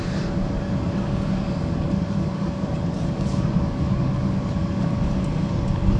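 Steady low background rumble with a faint constant hum, and a few light clicks near the start.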